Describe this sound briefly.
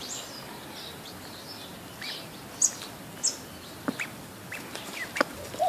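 Indian runner ducklings peeping, a scatter of short high calls, with a few sharp clicks and small splashes as they dabble at the water.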